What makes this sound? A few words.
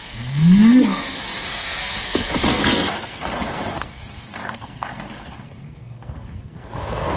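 van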